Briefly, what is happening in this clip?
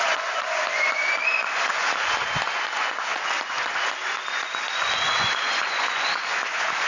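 Large audience applauding steadily, a dense patter of clapping, with scattered cheers and whistles rising and falling over it.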